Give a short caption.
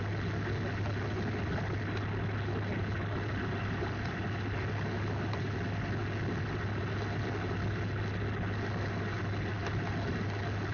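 Steady cabin noise of a jet airliner on approach with its landing gear down: a constant low drone under an even hiss of engines and rushing air.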